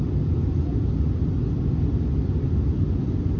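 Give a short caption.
Steady cabin roar of an Airbus A319-112 in flight on approach, heard from inside the cabin: CFM56 engine and airflow noise, heaviest in the low range and unchanging throughout.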